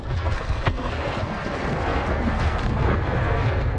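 Seawater splashing and rushing around a surfboard as the surfer drops to the board and paddles, growing a little louder, over a low rumble of wind and water on the microphone.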